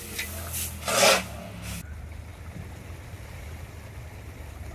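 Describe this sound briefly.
A metal shovel scraping and scooping through piled hailstones beside a car, in a series of sharp strokes.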